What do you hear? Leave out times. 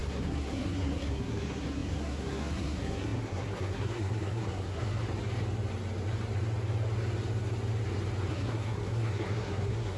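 Twin Mercury outboard motors running under way.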